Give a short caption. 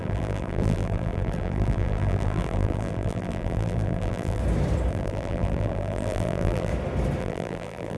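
Scania DC9 9-litre five-cylinder engine and ZF Ecomat 5-speed automatic gearbox of a Scania N94UB OmniCity bus, heard from inside the saloon: a deep engine drone under a gearbox whine that rises as the bus accelerates.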